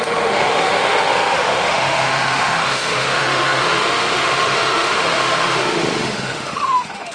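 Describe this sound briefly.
Honda EU2200i inverter generator's single-cylinder four-stroke engine running steadily.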